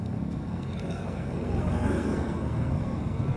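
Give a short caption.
Honda motorcycle's engine running steadily while riding through traffic, with wind and tyre noise on wet asphalt.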